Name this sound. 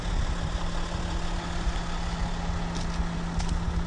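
dump truck engine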